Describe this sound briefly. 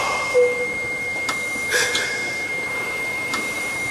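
A person's sharp gasping breaths, a few short ones.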